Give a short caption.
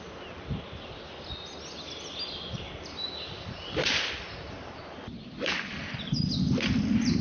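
Golf clubs striking balls.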